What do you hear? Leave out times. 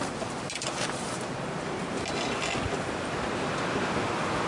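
Scattered clicks, knocks and scrapes of metal paint tins and a metal snake hook being shifted about on a dirt floor.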